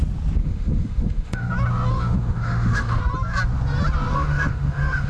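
A flock of geese honking, many calls overlapping, starting about one and a half seconds in over a steady low hum.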